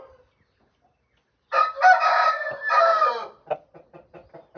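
An Aseel rooster crows once, a loud call lasting about two seconds that starts nearly two seconds in. It is followed by rapid clucking at about five clucks a second.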